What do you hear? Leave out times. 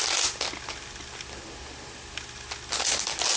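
A modded Meffert's 4x4 puzzle cube being turned quickly by hand.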